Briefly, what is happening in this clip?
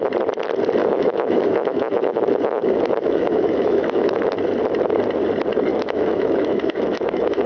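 Steady muffled rush of riding noise from a bicycle-mounted camera rolling along a paved road: wind over the camera and tyre hum on the asphalt, with no clear change in pitch or level.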